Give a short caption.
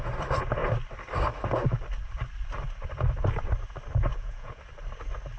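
Wind rumbling on the microphone and irregular footsteps and rustling on a grassy dirt trail.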